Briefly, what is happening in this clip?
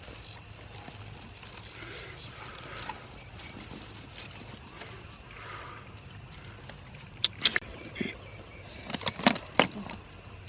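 Insects chirp in a steady pulsing trill while a nylon mesh net bag rustles over a bamboo fish trap.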